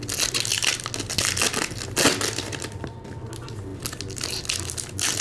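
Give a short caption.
Foil trading-card pack wrappers crinkling and tearing as packs are opened by hand, in repeated bursts.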